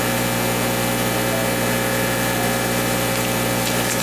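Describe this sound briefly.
Steady electrical hum from a sound system: many fixed tones that hold at one level throughout.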